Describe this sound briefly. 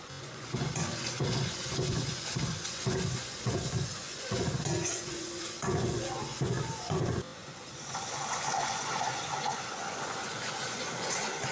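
A steel ladle scrapes and clatters while stirring onion-tomato masala in a black kadai, giving a quick run of clicks and scrapes.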